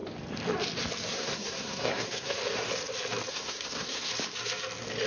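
Liquid poured from a can splashing and spattering onto a floor, a dense crackling hiss that starts about half a second in and stops near the end.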